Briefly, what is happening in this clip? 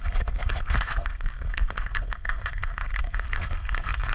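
Continuous rattling and knocking of a camera harness and leash hardware jostled by a small dog's trotting steps, over a steady low rumble of street traffic.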